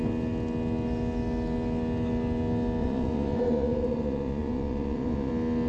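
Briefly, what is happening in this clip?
Airliner's jet engines at takeoff thrust heard from inside the cabin: a loud, steady drone with several steady tones over a low rumble as the plane lifts off and climbs.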